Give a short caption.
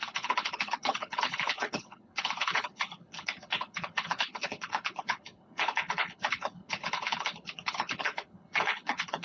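Typing on a computer keyboard: fast runs of keystrokes with several short pauses between them.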